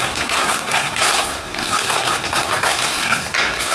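Scissors cutting through a plastic courier mailer, the plastic crinkling and crackling in quick irregular snaps as the bag is pulled open, with one sharp, louder crack about three and a half seconds in.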